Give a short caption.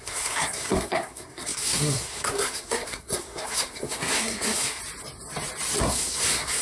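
Cardboard box being opened and handled by hand: flaps pulled and scraped, packaging rustling, with irregular knocks and thumps as a padded, bagged pot is lifted out.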